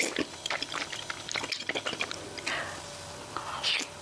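Close-miked eating: a spoonful slurped, then chewing with many small wet mouth clicks, and another slurp or bite near the end.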